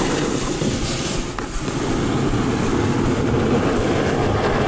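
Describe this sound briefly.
Long fingernails scratching, rubbing and tapping on a corrugated cardboard mailer box, close to the microphone.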